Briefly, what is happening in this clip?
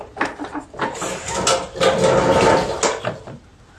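Hands working the snowblower's carburetor assembly, its plastic piece, vacuum hose and linkage, into place.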